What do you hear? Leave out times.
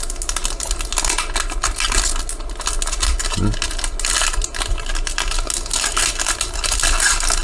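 Foil wrapper of a Panini Prizm basketball card pack crinkling and tearing as it is ripped open by hand.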